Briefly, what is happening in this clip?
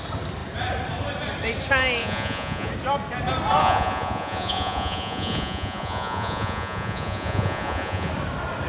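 A basketball dribbled and bouncing on a hardwood gym floor during play.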